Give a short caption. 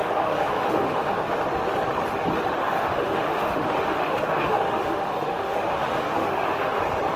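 Electric fat bike riding fast on a decomposed-granite dirt trail: a steady rolling noise from the tyres on grit, with a faint steady whine from the drive.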